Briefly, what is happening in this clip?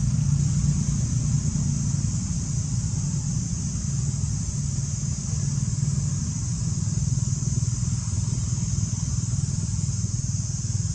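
A steady low mechanical hum, like an engine running, under a constant high-pitched hiss, with no separate events standing out.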